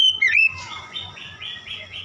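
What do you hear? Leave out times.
Oriental magpie-robin singing.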